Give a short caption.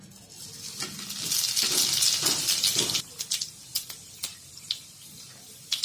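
Whole cumin seeds, dried red chillies, bay leaves and black peppercorns sizzling as they hit hot oil in a kadai.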